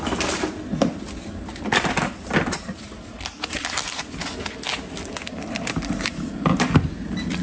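Irregular clicks, taps and rustling from handling food and kitchen items, with sharp knocks scattered unevenly throughout.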